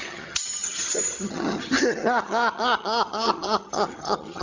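A short metallic clink about half a second in. From about two seconds in, a person laughs in a quick run of repeated ha-ha bursts.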